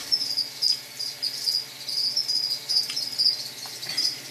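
A cricket chirping steadily: short high-pitched chirps, about two to three a second, over a faint steady low hum.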